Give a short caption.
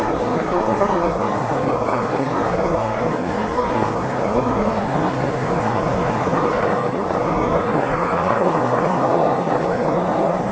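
Steady rushing noise of wind and heavy seas breaking around a ship's bow.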